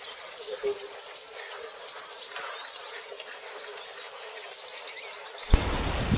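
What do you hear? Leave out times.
Horned sungem, a hummingbird, giving thin, very high squeaky calls.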